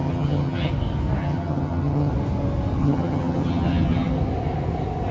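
MTR East Rail Line R-Train heard from inside the car as it runs into a station platform: a steady low rumble from wheels and running gear, with electric traction-motor tones that shift in pitch as the train slows to stop.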